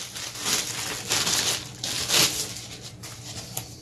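Clear plastic packaging bag crinkling and rustling in irregular bursts as a keyboard is worked out of it, loudest about two seconds in.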